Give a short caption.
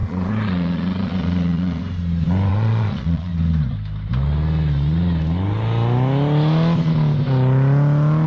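Off-road 4x4's engine revving hard, its pitch climbing and dropping again and again as the throttle is worked while the vehicle pulls through mud.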